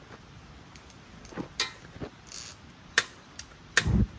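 Propane fire pit being lit: several sharp clicks of its igniter, a brief hiss, then a short low rumble after the last click near the end as the gas catches.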